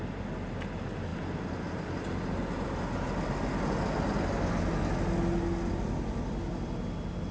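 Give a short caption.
A Bombardier Itino diesel railcar (DB class 615) rolls slowly past at platform speed, its underfloor diesel engines running.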